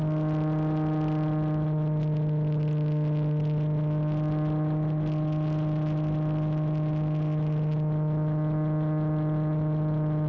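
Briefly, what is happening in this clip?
RC model plane's motor and propeller heard from the onboard camera: a loud, steady drone with a clear pitch.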